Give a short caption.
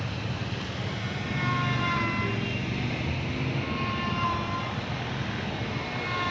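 Steady street traffic noise from a busy city road.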